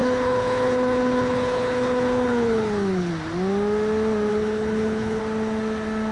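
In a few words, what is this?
electric motor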